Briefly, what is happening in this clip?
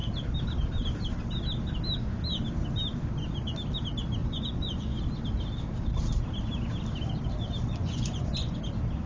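A brood of baby chicks peeping continuously: a dense stream of short, high-pitched cheeps, several at a time, with a few soft clicks among them.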